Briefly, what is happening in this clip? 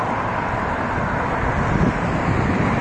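Road traffic on a multi-lane street: a steady wash of car noise.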